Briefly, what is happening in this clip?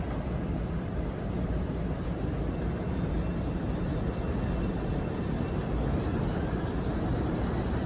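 A train rolling past, with a steady noise of wheels on rails.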